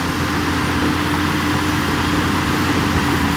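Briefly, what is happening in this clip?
Heavy earthmoving machine's diesel engine running steadily, growing gradually louder, with a faint high whine above it.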